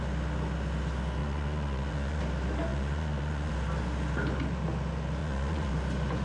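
Sany SY75C excavator's diesel engine running steadily as the boom slowly lowers the bucket, with a few faint clicks and knocks.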